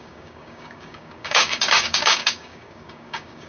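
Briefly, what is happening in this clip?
Hard plastic of an X-Shot Ninja Quick Scope toy dart blaster being handled.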